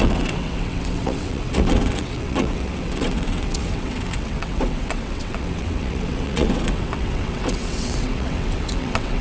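A car's engine and tyres running steadily, heard from inside the cabin while it drives slowly on a snow- and slush-covered road, with scattered short clicks and knocks.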